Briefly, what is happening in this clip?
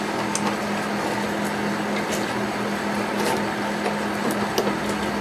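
A steady machine hum, with scattered light metal clicks as a clock's steel mainspring and brass wheel are handled and fitted into the movement plates.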